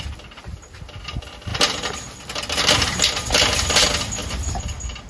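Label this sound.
metal fence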